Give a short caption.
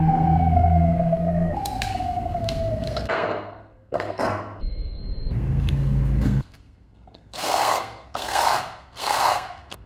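Rubbing strokes over the steel knife blade on the wooden workbench: three strokes.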